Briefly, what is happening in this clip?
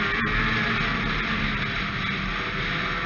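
Ski-Doo MXZ 600 XRS snowmobile engine running on the move, its pitch rising and falling with the throttle, over a steady rushing noise.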